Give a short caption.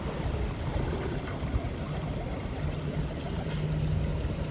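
Steady rushing of a bubbling stream.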